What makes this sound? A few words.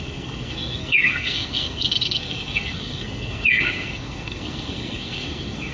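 bird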